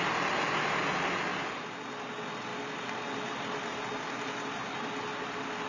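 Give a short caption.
Fire truck's engine running steadily, a dense hum with hiss.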